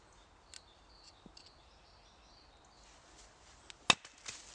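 A hatchet splits a seasoned log: one sharp crack about four seconds in, followed by a couple of lighter knocks as the pieces fall.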